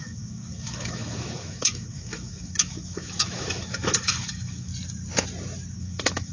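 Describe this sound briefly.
Scattered light clicks and knocks of camping gear being handled and set down on a small folding table, over a steady low background noise.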